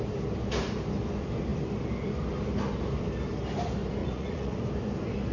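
Steady low rumbling hum with a few faint brief clicks.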